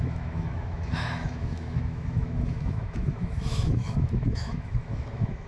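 A steady low engine hum in the distance, with wind buffeting the microphone in gusts.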